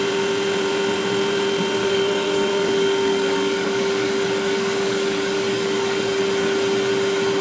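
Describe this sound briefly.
Makera Z1 desktop CNC spindle running with a steady high whine while a 90-degree chamfer bit cuts along the edges of a wooden block, over an even rushing hiss.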